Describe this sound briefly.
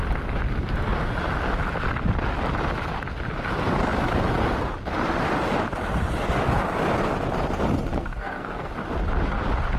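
Wind buffeting a GoPro Hero8 Black's microphone, with skis scraping over groomed, hard-packed snow during a fast downhill run: a steady, loud rush of noise with a deep rumble underneath.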